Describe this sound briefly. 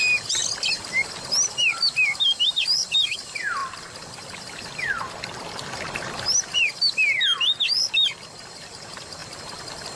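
Forest ambience: many small songbirds chirping and singing in quick, rapid notes and short falling whistles over a soft wash of flowing water.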